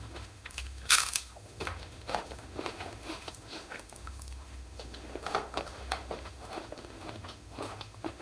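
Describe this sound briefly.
Close-up crunching and chewing of crisp kerupuk (Indonesian crackers) being bitten and eaten.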